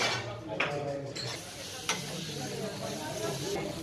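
Strawberries frying in a hot steel pan on a gas burner: a steady sizzle that grows louder and fuller about one and a half seconds in, with a couple of sharp clicks of utensil on pan.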